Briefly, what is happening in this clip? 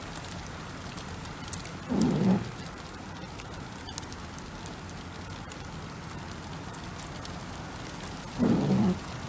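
Rain and small hail pattering steadily on the car, heard from inside it, with fine clicks of individual hits.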